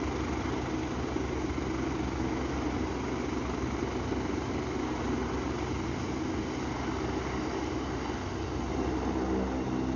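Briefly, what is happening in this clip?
Helicopter hovering low and descending to land, its rotors and turbine engines making a steady, loud, deep sound.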